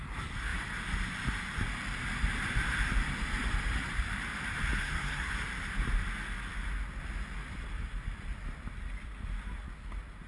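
Wind rushing over an action camera's microphone while riding down packed, groomed snow, with the steady hiss of the snow underfoot; it fades as the rider slows near the end.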